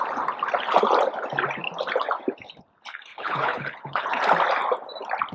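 Water splashing and dripping in irregular bursts, broken by a short lull about halfway through.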